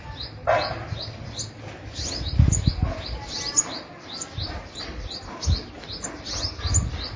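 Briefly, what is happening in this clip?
Sunbird calling.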